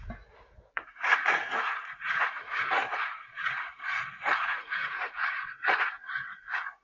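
Metal bench scraper scraping along cream cheese frosting on the side of a cake as the turntable is turned, in a steady run of short scraping strokes, about two or three a second. A low thump right at the start.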